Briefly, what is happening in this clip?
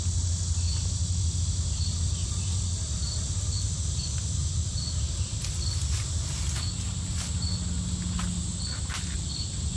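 Insects chirping.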